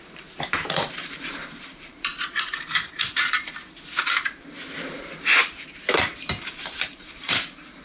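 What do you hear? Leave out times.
Steel plates from a Ford 8000 tractor's PTO clutch pack clinking and scraping as they are handled on a workbench: scattered sharp metal clinks, a few louder than the rest, with light rubbing between.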